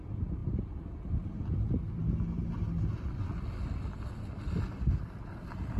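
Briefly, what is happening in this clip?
Dodge Charger's engine rumbling as the car does donuts, with wind buffeting the microphone.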